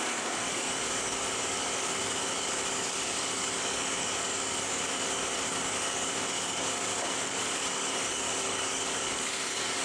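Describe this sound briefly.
1969 Lucas 441B-72 horizontal boring mill running, a steady machine hum with several fixed whining tones.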